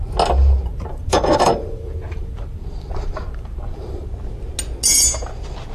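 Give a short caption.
Loose steel strut-tower plates clinking and clanking as they are lifted off and set down on concrete.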